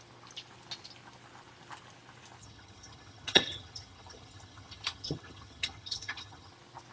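Salmon patties frying in oil in a cast iron skillet, giving scattered small pops and crackles over a faint low hum. A sharp knock about three seconds in is the loudest sound, and a dull thump follows about four and a half seconds in.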